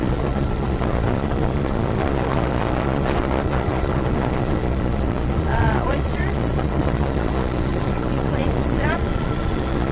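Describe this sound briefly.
Steady helicopter cabin noise: the rotor and engine drone running evenly throughout, heard from inside the aircraft during low-level flight.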